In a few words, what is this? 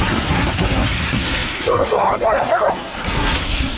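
dog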